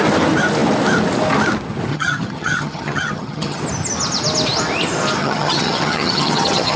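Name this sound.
bird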